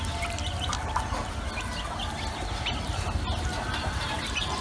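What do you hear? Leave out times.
Pekin and black ducklings peeping faintly, many short high chirps scattered and overlapping.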